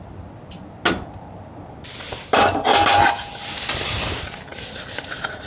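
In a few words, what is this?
cutlery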